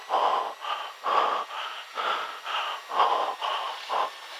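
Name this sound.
breathing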